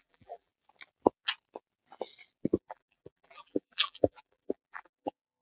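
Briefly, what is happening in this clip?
Close-miked eating sounds: chewing grilled chicken and rice eaten by hand.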